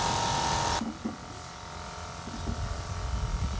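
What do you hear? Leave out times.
Electric misting pump running with fine mist spraying from a line of misting nozzles.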